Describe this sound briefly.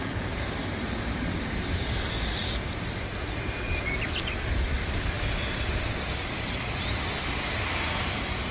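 Steady low outdoor rumble with no distinct source.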